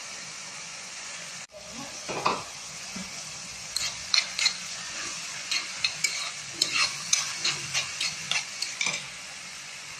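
Chopped onions frying in oil in a pan, sizzling steadily. A spatula scrapes and clicks against the pan in quick, repeated strokes as the onions are stirred, most busily through the second half.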